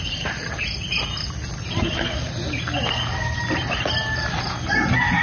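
Backyard ambience: a steady high-pitched drone of insects with small birds chirping over and over, and a rooster crowing near the end.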